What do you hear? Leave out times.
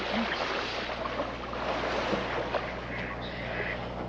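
Water splashing and churning as people thrash about in it, a steady rushing noise.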